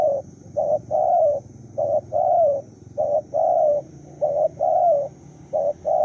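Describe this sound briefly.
Spotted dove cooing.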